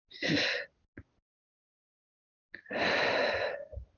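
A woman taking audible breaths of an essential oil's scent from a small bottle held at her nose: a short breath about half a second in and a longer one about three seconds in, with a quiet pause between.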